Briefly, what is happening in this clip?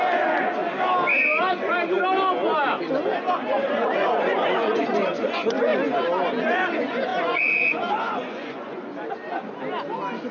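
Spectators and players talking and calling out over one another at a football ground.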